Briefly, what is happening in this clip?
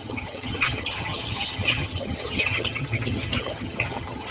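A spatula stirs and taps vegetables in a nonstick wok with scattered light clicks.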